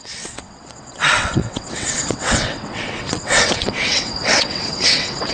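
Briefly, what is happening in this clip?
A sprinter breathing hard and fast to catch his breath just after a sprint.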